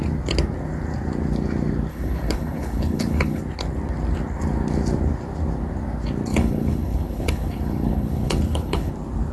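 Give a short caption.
Kittens chewing dry kibble: sharp, irregular crunches, about ten in all, over a low steady rumble.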